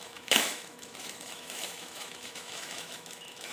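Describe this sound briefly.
Thin plastic bag crinkling and rustling as it is opened and a bread roll is pulled out.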